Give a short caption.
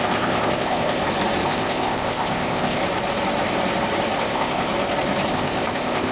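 Steady machinery drone with a held hum: a grain dryer's elevator running and pouring grain into a trailer, with a diesel tractor idling close by.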